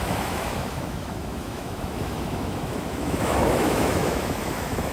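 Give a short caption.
Ocean surf on a sandy beach.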